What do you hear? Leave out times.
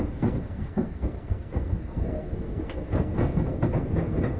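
Kintetsu 2800 series motor car Mo 2815 pulling away and running, heard from inside the car.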